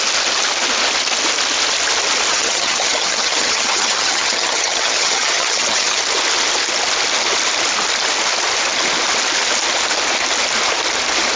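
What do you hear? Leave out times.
Shallow, fast brook rushing over rocks in a steady rush of white water.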